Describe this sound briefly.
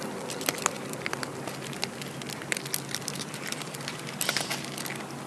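Several cats crunching dry food close up, a continuous run of irregular sharp crunches and clicks over a steady chewing hiss.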